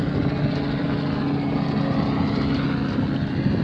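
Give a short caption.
Engine drone of a low-flying small aircraft passing overhead: steady and even in pitch.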